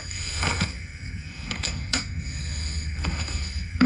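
A few light clicks of screwdrivers against a Hydro-Gear ZT-2800 transmission housing as they are wedged into its seam. Near the end a mallet starts knocking a screwdriver in to split the glued housing halves.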